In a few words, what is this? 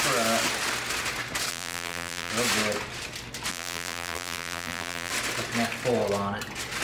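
aluminium foil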